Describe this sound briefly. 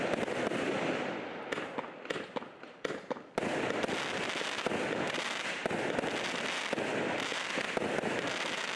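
A 200-shot 0.8-inch mixed firework cake firing in a dense, continuous barrage of launches and bursts.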